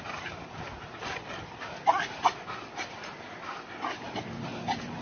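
Small dog making short, high whining yelps, two of them about two seconds in, with fainter whines near the end.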